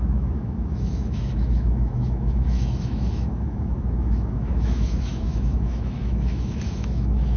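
Soft, scratchy rustling of hands handling a power bank, coming every second or two over a steady low hum.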